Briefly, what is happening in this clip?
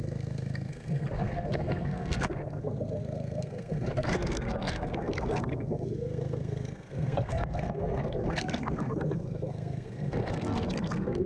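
Underwater sound at a hose-fed diver's mask: breathing through the regulator.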